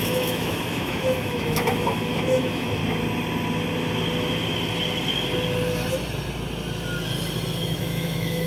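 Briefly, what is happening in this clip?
JCB JS200SC excavator's diesel engine running under working load as the machine slews and digs, with a steady whine that wavers in pitch now and then and a few short knocks.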